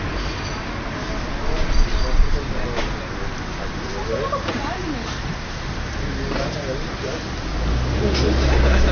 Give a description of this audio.
Sitting, drinking coffee, talking